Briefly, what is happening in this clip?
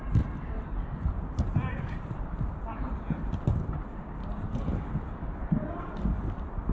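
Small-sided football being played on artificial turf: scattered sharp thuds of the ball being kicked and players' shouts.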